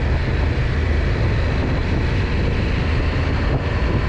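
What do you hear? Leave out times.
KTM adventure motorcycle's parallel-twin engine running steadily under way, heard from the bike with heavy wind and road noise.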